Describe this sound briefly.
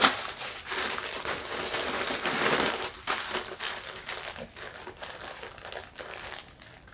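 Plastic packaging bags crinkling and rustling as they are handled and opened.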